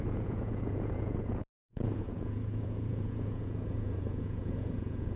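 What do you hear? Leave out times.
Motorcycle engine running steadily while riding, a constant low hum.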